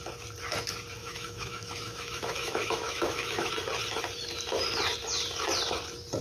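Wooden spoon stirring wet cake batter in a stainless steel bowl: a steady run of scraping and sharp knocks of the spoon against the metal. A few high, falling squeaky calls come just past the middle.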